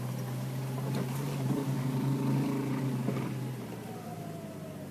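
Jeep engine pulling steadily in four-wheel-drive low range, first gear, heard from inside the cab. The engine note drops and quiets about four seconds in.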